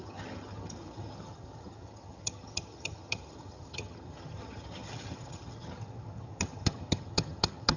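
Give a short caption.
Camping gear clinking and clicking as it is handled.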